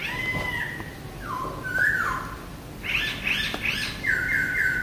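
A bird whistling and chirping: short whistled notes that step up and slide down in pitch, a quick run of three chirps about three seconds in, and three repeated notes near the end.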